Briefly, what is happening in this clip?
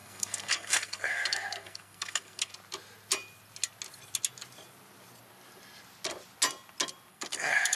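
Hand ratchet with a socket clicking in several quick runs as the 14 mm caliper bracket bolts on a rear disc brake are worked loose.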